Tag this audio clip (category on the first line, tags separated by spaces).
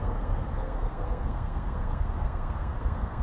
Soundscapes > Nature
nature field-recording natural-soundscape alice-holt-forest soundscape phenological-recording meadow raspberry-pi